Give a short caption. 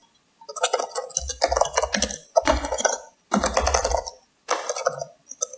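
Typing on a computer keyboard.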